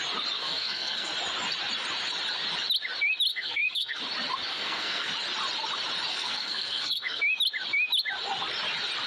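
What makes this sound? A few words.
bird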